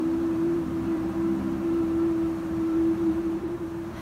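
A woman humming one long, steady note, soft and almost pure in tone.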